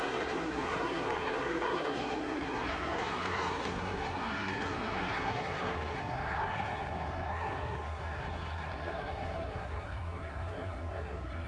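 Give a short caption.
McDonnell Douglas MD-80-series jet's rear-mounted Pratt & Whitney JT8D turbofans at takeoff thrust during the takeoff roll, loud and steady.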